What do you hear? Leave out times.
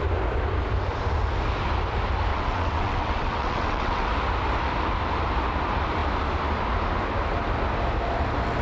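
Boeing 747-8's four GEnx turbofan engines at takeoff thrust during the takeoff roll.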